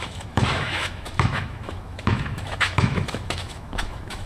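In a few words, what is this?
basketball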